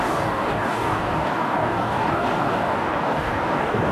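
Steady background din of a crowded convention hall: an even noise with no distinct events.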